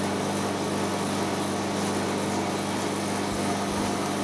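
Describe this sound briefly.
LCD-separating freezer machine running with a steady mechanical drone and low hum, its refrigeration unit working continuously.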